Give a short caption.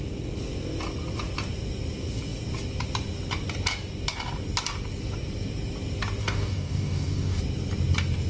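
Plastic toy trucks being handled, with scattered light clicks and knocks of hard plastic, over a steady background hum.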